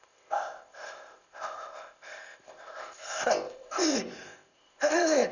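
A young man grunting and puffing with effort during press-ups: a run of short forced breaths, then several strained groans falling in pitch, loudest about four and a half seconds in.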